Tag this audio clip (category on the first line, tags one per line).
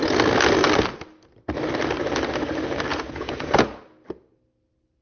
Sound effects > Objects / House appliances
7000
aspirateur
cleaner
FR-AV2
Hypercardioid
MKE-600
MKE600
Powerpro
Powerpro-7000-series
Sennheiser
Shotgun-mic
Shotgun-microphone
Single-mic-mono
Tascam
Vacum
vacuum
vacuum-cleaner